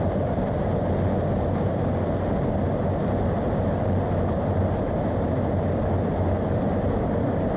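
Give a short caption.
Whitewater rapids of the Sydenham River rushing over limestone boulders in a steady, deep rush of water.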